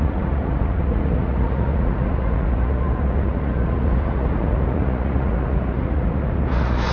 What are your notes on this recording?
Inside the under earth exhibition hall near the entry. The sound of the Rheinufertunnel traffic reverbing in the tube like architecture construction. Also to be heard: sounds from the cafe kitchen above. This recording is part of the intermedia sound art exhibition project - sonic states, soundmap nrw - sonic states, social ambiences, art places and topographic field recordings